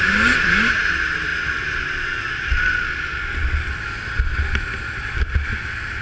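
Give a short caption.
Two-stroke race snowmobile engines idling together on a start line.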